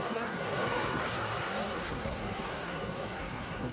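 Steady rushing noise of wind and sea waves, with no distinct events.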